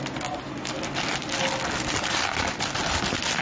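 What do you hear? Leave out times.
Plastic shipping mailer crinkling and crackling as it is handled and opened, in irregular crackles with a few louder ones.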